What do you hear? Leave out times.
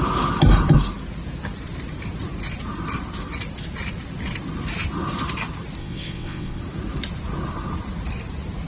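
Fabric scissors cutting cloth, faint.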